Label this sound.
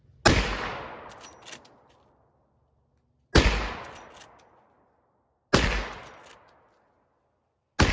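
rifle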